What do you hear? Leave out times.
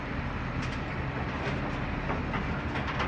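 Excavator's diesel engine running steadily while its bucket loads dirt and rocks into a steel dump truck bed.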